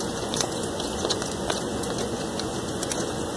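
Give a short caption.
A black tabby cat chewing raw Cornish hen up close, with many small, irregular crunches and clicks of teeth on food.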